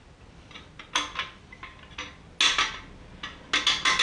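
Steel pieces of a cam bearing removal tool clinking against each other and the engine block as the tool is fitted into the cam bore: a few sharp metallic clinks, then a quick run of them near the end.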